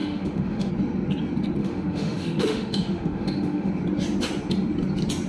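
Close-up eating sounds: wet mouth smacks and chewing as pieces of fish head are bitten and picked apart by hand, a few sharp smacks standing out. A steady low hum runs underneath.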